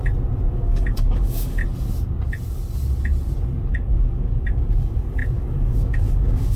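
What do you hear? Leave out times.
Road and tyre rumble inside the cabin of a 2022 Tesla Model Y Performance as it drives up and slows.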